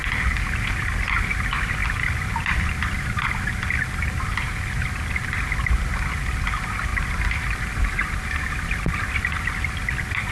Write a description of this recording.
Underwater hydrophone recording of snow falling onto the lake just off the beach.